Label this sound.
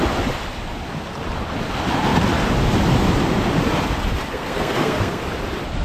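ocean waves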